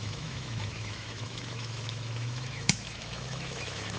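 Thick chicken gizzard curry bubbling and simmering in an aluminium kadai, with a steady wet trickling sound, and a single sharp tap about three seconds in.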